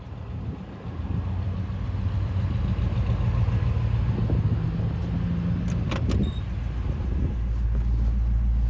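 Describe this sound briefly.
The Studebaker's 305 cubic-inch V8 idling steadily, heard through its exhaust.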